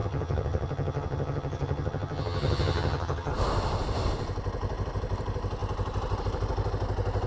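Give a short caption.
Kawasaki Ninja 500's parallel-twin engine idling steadily in neutral.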